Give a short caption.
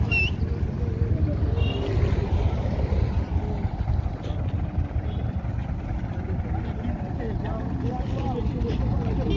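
Roadside street ambience: a steady low rumble of traffic from motorcycles and a minibus taxi on the road, with people's voices in the background.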